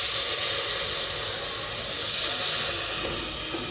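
Water poured from a plastic bottle into an aluminium pot of jaggery lumps on the stove, making a steady hiss that slowly fades.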